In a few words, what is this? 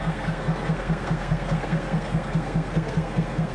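engine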